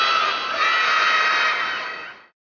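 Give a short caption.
A crowd of children's voices shouting and cheering together.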